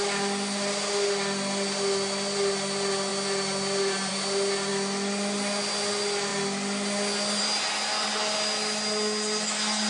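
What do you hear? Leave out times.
Electric random orbital sander running steadily, its round pad working along the edge of an MDF panel to flatten the lips left by a saw cut. It makes a constant motor hum over the rasp of the abrasive.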